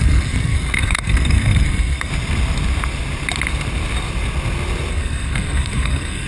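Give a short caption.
Wind buffeting a camera mounted on a moving motorcycle, over the low steady rumble of engine and road at cruising speed, with frequent sharp clicks and knocks.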